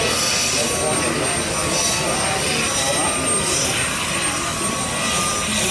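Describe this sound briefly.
Jet airliner engines running steadily, with people talking over them.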